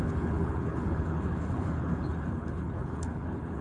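Steady cabin roar of an Airbus A320-214 in flight, heard from a window seat over the wing: its CFM56-5B turbofan engines and the airflow make a constant noise with a low hum in it. The roar grows a little fainter in the last second or so.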